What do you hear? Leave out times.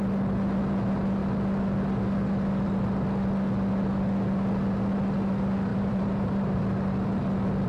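Spitfire's V12 piston engine and propeller running steadily in cruise, heard from inside the cockpit as a loud, unchanging drone with a strong steady hum and the rush of airflow.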